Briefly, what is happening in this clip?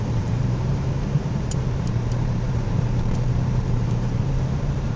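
Steady low drone of a four-wheel-drive vehicle's engine and tyres, heard from inside the cab as it drives slowly over a snow-covered road. A few faint ticks are heard now and then.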